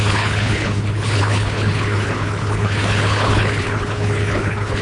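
Steady low drone of ship engines carrying across the water from the ferry and its attending tug, with soft washes of small waves swelling and fading about every second.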